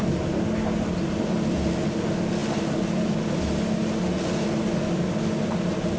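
Steady droning sound-design soundscape: a low rumbling hum with several held tones, like a ship's engine drone, with faint hissing swells about two and a half and four and a half seconds in.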